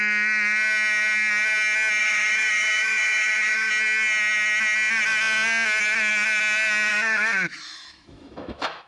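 A young man's voice holding one long, loud, unwavering note as the drawn-out end of a 'yeah boy' shout. About seven and a half seconds in the pitch drops and the note breaks off, and a short breathy sound follows.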